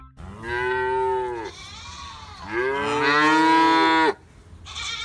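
Black-and-white Holstein calves mooing: three calls, the first two loud and drawn out, each rising then falling in pitch, and a shorter, fainter third moo near the end.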